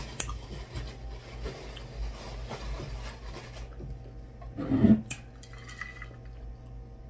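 Soft rustling and rubbing of a paper napkin being used to wipe hands and mouth, with light clicks. About four and a half seconds in comes a short hummed voice sound and a click.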